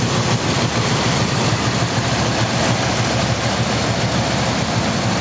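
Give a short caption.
1968 Chevrolet Malibu's engine idling steadily.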